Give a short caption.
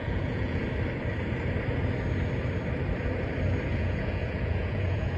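Steady low rumble of interstate highway traffic, mixed with wind on the microphone.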